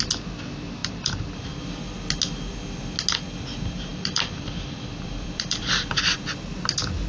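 Computer mouse clicks, mostly in close pairs, about once a second over quiet room tone, as options are picked in drop-down menus and tabs.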